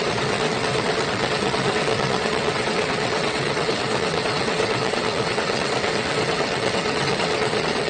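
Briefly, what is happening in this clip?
Wire harness braiding machine running.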